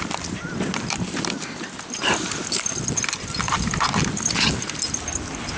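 Irregular footsteps, clicks and rustles on grass and dirt from a person walking dogs on leashes.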